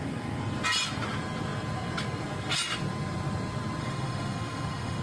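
A steel bone cleaver clinking against an iron anvil as it is handled after quenching: two sharp metallic clinks about two seconds apart, with a fainter one between them, over a steady background noise.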